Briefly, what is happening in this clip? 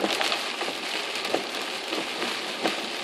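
Heavy typhoon rain beating on a car's windshield and roof, heard from inside the cabin: a dense, unbroken patter of drops.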